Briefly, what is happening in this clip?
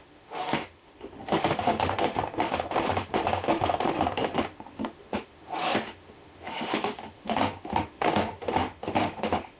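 A closed cardboard box shaken by hand, something loose inside rattling and knocking against its walls in irregular bursts with short pauses between them.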